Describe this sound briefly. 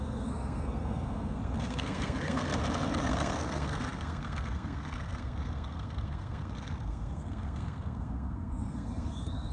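Twin propeller motors of a radio-controlled OV-10 Bronco model landing and taxiing.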